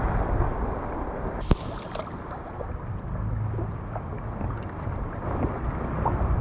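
Sea water lapping against a kayak, with wind on the microphone and a few small splashes. One sharp click comes about one and a half seconds in.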